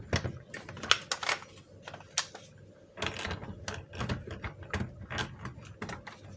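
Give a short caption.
Hard plastic parts of an opened molded-case circuit breaker clicking and clattering as they are handled and the trip unit is fitted back into the case.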